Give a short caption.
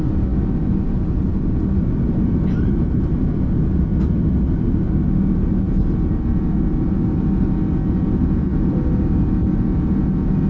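Rolls-Royce Trent 7000 turbofan engines of an Airbus A330-900neo at takeoff thrust, heard from a window seat inside the cabin.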